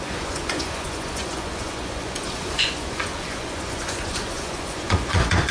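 A spoon working a thick, creamy mixture in a glass mixing bowl, faint with a few light clicks. Near the end comes a quick run of about eight sharp knocks, the loudest sound.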